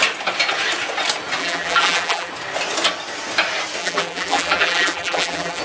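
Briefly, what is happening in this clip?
Power strip automatic assembly machine running: a steady, dense clatter of many quick clicks and knocks from its mechanisms.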